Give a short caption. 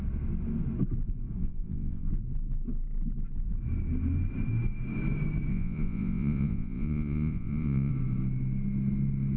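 Toyota Land Cruiser FJ40 engine working under load while rock crawling.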